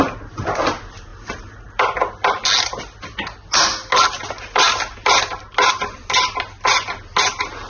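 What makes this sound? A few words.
hex driver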